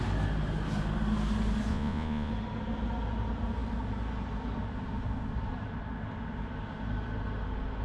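Steady low engine hum from a motor running nearby, with a hiss that fades out about two and a half seconds in.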